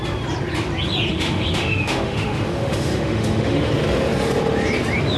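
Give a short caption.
A songbird whistling short, wavy chirping phrases in two spells, over the steady low hum of street traffic.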